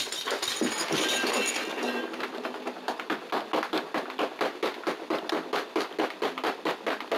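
Rapid, even taps, about four a second, starting about two and a half seconds in and growing louder.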